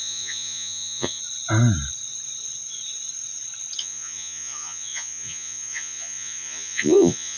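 Continuous high-pitched chorus of forest insects, holding steady throughout, with a single sharp click about a second in.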